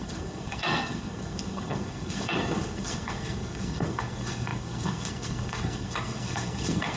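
Schnoodle licking dirty plates in an open dishwasher rack: faint, irregular small clicks and tongue smacks, with a sharper knock about half a second in and another about two seconds in.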